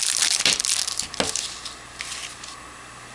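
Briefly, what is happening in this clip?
Thin clear plastic packaging sleeve crinkling and crackling as it is handled, torn open and pulled off a makeup brush.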